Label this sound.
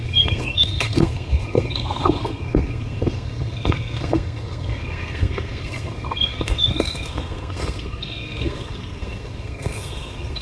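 footsteps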